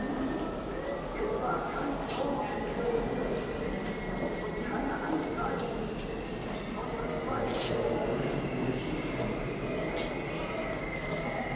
sound of a video documentation about a fluxus happening during the beuys exhibition -parallel people talking and walking
soundmap d - social ambiences, art spaces and topographic field recordings